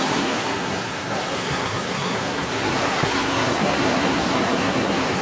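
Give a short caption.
Ocean surf.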